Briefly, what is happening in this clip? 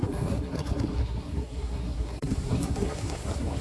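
A motor vehicle running, a steady low rumble with wind buffeting the microphone.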